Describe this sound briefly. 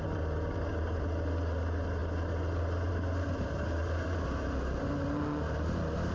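Dirt-track race car's engine running at fairly steady, moderate revs, heard loud from inside the cockpit as the car rolls around the dirt oval.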